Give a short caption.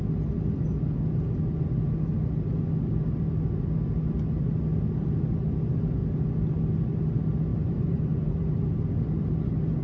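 Airbus A330-300 cabin noise from a seat over the wing: the Rolls-Royce Trent 700 turbofans and rushing air making a steady low drone with a constant hum, heard from inside the cabin.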